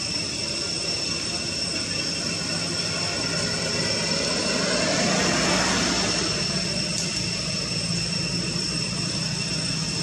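Engine noise of a passing vehicle swells, loudest about four and a half to five and a half seconds in, then fades, over a steady thin high whine.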